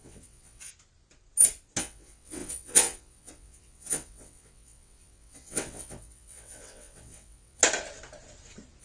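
Scattered clicks, knocks and rattles of small parts and containers being handled while searching for a replacement component, the loudest knock about a second in.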